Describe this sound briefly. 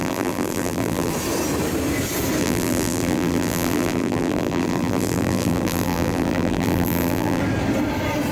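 Freight cars of a long mixed freight train, boxcars and tank cars, rolling past: a steady rumble and clatter of steel wheels on rail.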